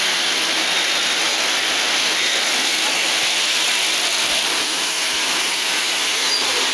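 Steady background hiss with no clear source. A brief high, chirp-like sound comes near the end.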